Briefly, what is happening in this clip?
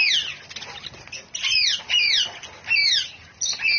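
A mixed flock of small parrots, sun conures and lovebirds among them, squawking and chattering in rapid overlapping bursts of harsh, high calls.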